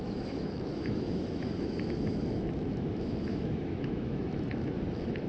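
Wind buffeting the microphone in a steady low rumble, mixed with the wash of surf, with faint scattered ticks above it.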